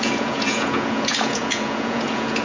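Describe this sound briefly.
A steady kitchen hum under a stainless pressure cooker being handled: scattered clicks and metallic knocks as its lid and locking handle are worked.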